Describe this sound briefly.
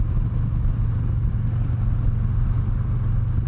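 Harley-Davidson Heritage 114 Softail's V-twin engine running steadily at freeway cruising speed, with wind and road noise.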